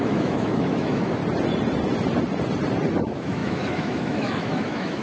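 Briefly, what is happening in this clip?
Strong storm wind blowing hard across the phone's microphone: a loud, steady rushing noise.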